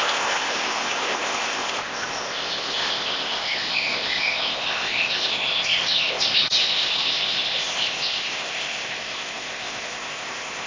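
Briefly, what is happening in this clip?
Steady rush of a waterfall on a forest stream.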